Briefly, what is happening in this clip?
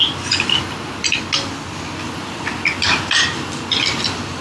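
Scattered light clicks, taps and rustles of a small 3D-printed plastic enclosure and its sensor boards being handled and fitted together by hand.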